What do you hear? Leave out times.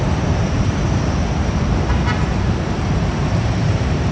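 Steady road-traffic noise from a busy roundabout: cars, jeepneys, vans and motorcycles going by in a continuous wash of engine and tyre noise.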